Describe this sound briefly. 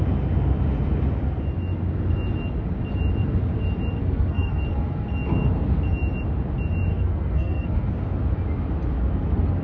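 A steady low rumble of harbour ambience.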